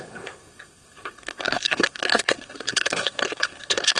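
Small Phillips screwdriver backing screws out of a plastic gel-blaster drum magazine: faint, irregular clicks and creaks of the tip and screws turning in the plastic, starting about one and a half seconds in.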